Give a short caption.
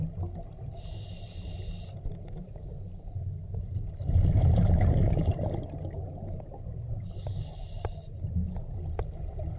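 A scuba diver breathing through a regulator underwater: a short hiss of inhalation.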